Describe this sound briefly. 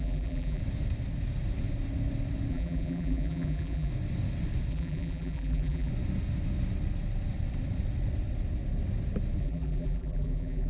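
Moving-vehicle travel noise: a heavy, steady wind rumble on the camera microphone, with an engine hum that slowly rises and falls in pitch.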